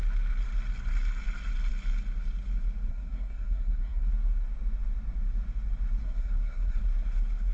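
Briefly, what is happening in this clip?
Dodge Power Wagon pickup driving slowly along a muddy, slushy trail, heard from low on its side by the front wheel: a steady low rumble of engine and tyres.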